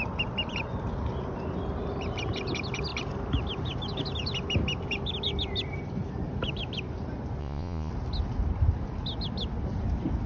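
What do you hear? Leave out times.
Young bantam chicks, about two months old, cheeping: short high peeps in quick runs, with brief pauses between the runs.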